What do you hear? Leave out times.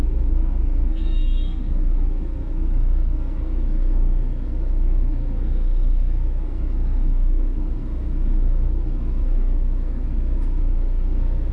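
Steady low rumble of a car driving on a city road.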